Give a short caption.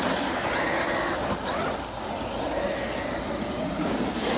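Traxxas electric RC truck's motor whining up and down in pitch as it speeds up and slows, with its tyres crunching over sand and grit.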